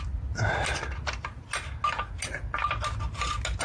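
Irregular small clicks and taps of fingers working a small metal fuel-injector hold-down clamp loose between the injectors, the clamp knocking against the surrounding engine parts.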